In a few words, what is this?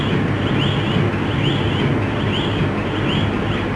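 bird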